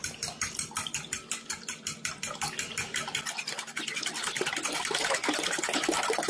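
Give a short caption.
Fork whisking eggs in a glass bowl: rapid clinking of the fork against the glass that gets denser and louder.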